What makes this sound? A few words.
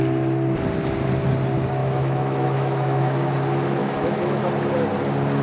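boat engine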